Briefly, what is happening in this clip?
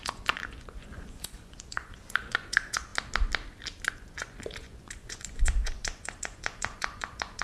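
Fast wet mouth sounds close to the microphone.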